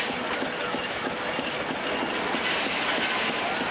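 Flat-belt-driven machinery running, its belts, pulleys and shafting making a steady clattering rattle.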